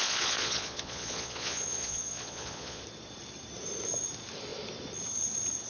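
Dry leaf litter crackling and rustling for about a second as a hand grabs a dead squirrel from the forest floor. Then quiet, with an insect calling in three short, high thin trills.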